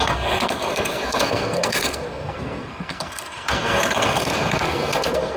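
Skateboard wheels rolling on ramp and concrete, with several sharp clacks of boards striking the ramp and its coping; the loudest clack comes about three and a half seconds in.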